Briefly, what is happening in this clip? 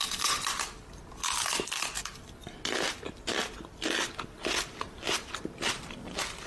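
Loud, crisp crunching of something being bitten and chewed close up.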